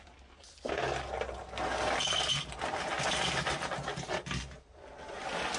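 Cheez-It crackers poured from a family-size cardboard box into a bowl: a dense rattling clatter of dry crackers that starts about half a second in and tapers off near the end.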